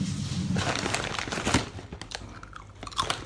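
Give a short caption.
A person chewing crunchy food, with irregular dry crunches.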